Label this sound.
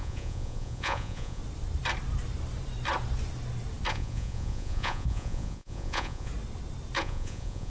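clock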